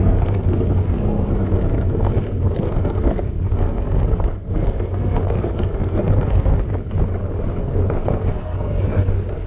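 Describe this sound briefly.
Wind rumbling across the microphone of a handlebar-mounted camera, with a bike's knobby tyres rolling and rattling over a rough dirt trail.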